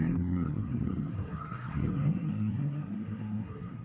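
Motor vehicle engine running close by, with low pitch that rises and falls, loud for about four seconds and then fading.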